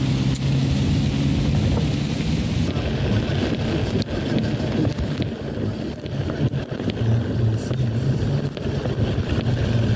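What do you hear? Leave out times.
Steady cabin noise inside a car driving in heavy rain: the engine running low and the tyres hissing on the wet road.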